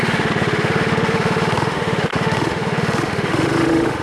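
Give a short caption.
Trailmaster Hurricane 200X minibike's single-cylinder engine, fitted with a stage one kit, idling steadily with even firing pulses.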